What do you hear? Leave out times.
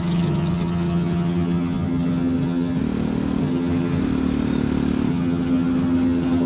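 Motorcycle engine running at low speed, its pitch drifting up and down a little.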